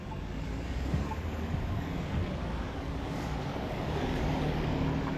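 A pickup truck passing close on a wet street: a steady engine hum and tyre noise on the wet pavement, building toward the end.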